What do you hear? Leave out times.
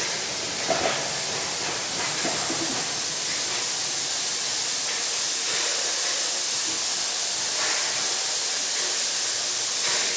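Harz narrow-gauge 2-10-2T steam locomotive 99 7247-2 starting its train under full power with its wheels slipping.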